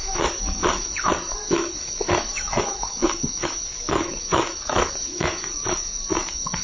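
Ice cubes being crunched between the teeth close to a lavalier microphone, about two crunches a second, with a steady high-pitched whine underneath.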